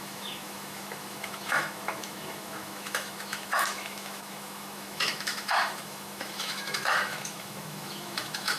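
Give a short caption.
Mora hook knife scooping out the bowl of a willow spoon.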